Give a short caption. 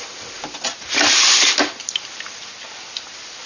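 Hard plastic clicks, knocks and a short scrape as the top lid of a Xiaomi Mi robot vacuum is lifted open and the machine is handled.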